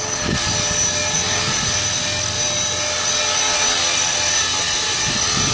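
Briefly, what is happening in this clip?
Blade 400 3D electric RC helicopter flying, with a steady high-pitched whine from its motor and drivetrain over the rotor noise.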